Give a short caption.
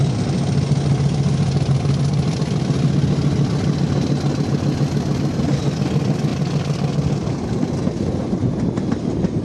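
Two English Electric Class 50 diesel-electric locomotives working hard at the head of a train, heard from an open coach window: a deep engine note with a high whine climbing steadily in pitch, over wheel clatter on the rails.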